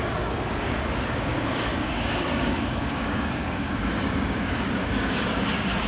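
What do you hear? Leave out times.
Roadside traffic noise.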